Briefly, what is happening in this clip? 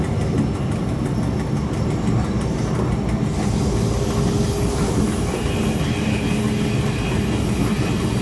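Passenger train hauled by an SBB Re 420 electric locomotive running steadily along the track, heard from the leading cab.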